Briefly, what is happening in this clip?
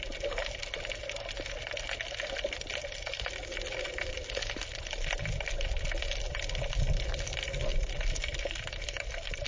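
Water splashing against an action camera's waterproof housing at the surface, with a few sharp clicks.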